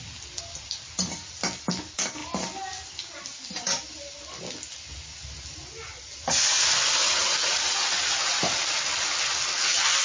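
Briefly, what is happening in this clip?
Sliced onions crackling and sizzling in hot oil in a metal kadhai, with a slotted spoon stirring.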